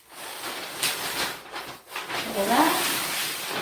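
Large sheet of paper covering a table rustling and crinkling as it is pulled and slid across the tabletop.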